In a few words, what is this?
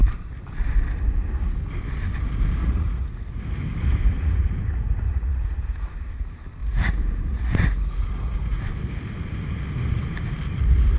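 wind noise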